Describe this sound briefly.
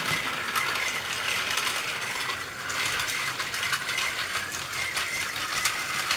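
Plarail battery-powered toy train, a long string of coupled cars, running on blue plastic track: a steady high motor whine with the rattle of wheels and track joints.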